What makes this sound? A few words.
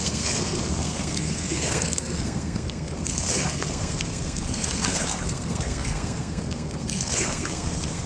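river water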